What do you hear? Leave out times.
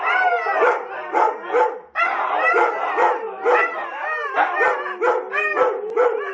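A group of Siberian huskies howling together in chorus, with several wavering howls overlapping at once and short barks and yips scattered among them.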